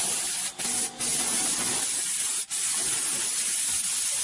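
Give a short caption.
Compressed-air blow gun hissing steadily as it blows dirt and debris out of a car's seats and floor, cut off briefly a few times as the trigger is let go.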